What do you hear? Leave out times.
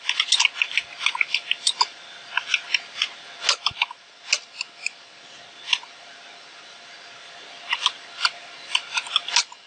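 Typing on a computer keyboard.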